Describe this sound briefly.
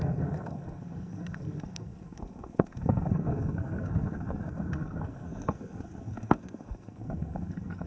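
Underwater breathing of a scuba diver.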